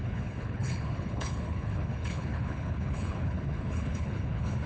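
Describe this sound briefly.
Freight train cars rolling past close by.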